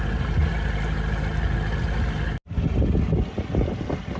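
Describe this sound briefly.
Outboard motor running steadily as a small runabout boat cruises, a steady hum with water and wind noise.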